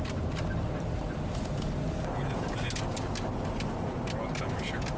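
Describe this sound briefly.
Car driving along an open road, heard from inside the cabin: a steady low rumble of engine and tyres, with scattered light clicks.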